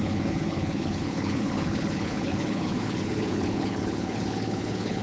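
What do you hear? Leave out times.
A wooden riverboat's engine running steadily with a fast, even beat as the boat motors past.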